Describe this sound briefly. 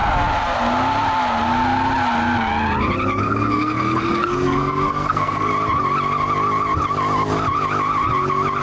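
BMW E36 with a swapped M60B40 4.0-litre V8 drifting.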